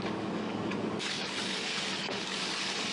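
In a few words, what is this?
plastic bag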